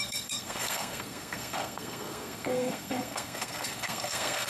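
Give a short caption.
Pet rats stirring and climbing in a cardboard box house on a wire cage shelf: scattered rustles, scratches and clicks as a hairless rat crawls out over the wire and knitted fabric.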